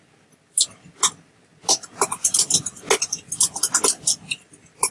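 Typing on a computer keyboard: two separate key clicks about a second in, then a quick, irregular run of key clicks.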